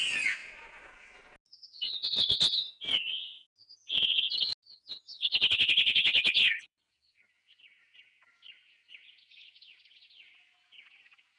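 High-pitched animal calls: a loud wavering call, then several bursts of rapid trilled calls, the last one about a second long, followed by faint scattered chirping.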